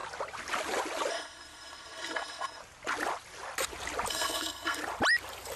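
Water splashing and sloshing as a toy orca is swept through shallow water, then fainter broken noise. About five seconds in comes one short, very loud squeal that rises steeply in pitch.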